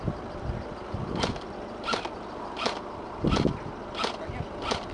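Both Elephant Type 89 airsoft electric rifle firing six sharp, short shots at an even pace of about one every 0.7 seconds.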